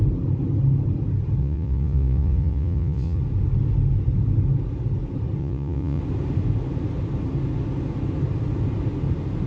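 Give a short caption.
Car driving on a highway, heard from inside the cabin: a steady low rumble of engine hum and tyre and road noise.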